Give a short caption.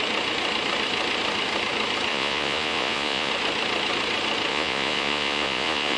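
Tractor engine held at raised revs, running steadily and evenly.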